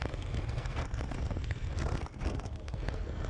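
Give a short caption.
Onboard sound of a Traxxas RC car running flat out on rough asphalt: a loud, heavy rumble with dense crackling from the tires and shaking chassis. The electric motor's whine rises and falls as the car accelerates and slows.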